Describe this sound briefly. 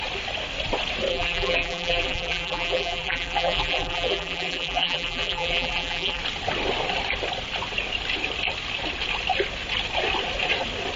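Small garden water hole with water trickling steadily.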